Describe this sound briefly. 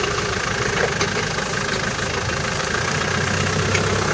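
Land Rover Discovery engines running as the 4x4s crawl over rough, muddy ground.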